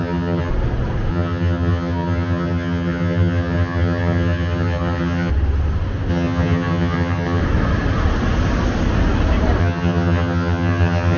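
Downtown street traffic: cars passing close by on the road beside the sidewalk, with a low engine and tyre rumble that swells to its loudest about four and a half to five and a half seconds in as a car drives past, then eases back to a steady traffic hum.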